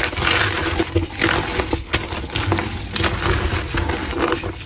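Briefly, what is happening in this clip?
Hands crushing and crumbling blocks of homemade plain gym chalk: a continuous run of dry crunches and crackles, broken by irregular sharper snaps as chunks break apart.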